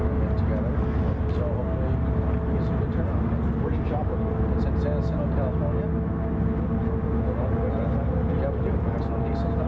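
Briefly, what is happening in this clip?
An engine running steadily and loudly, without revving, with people's voices over it.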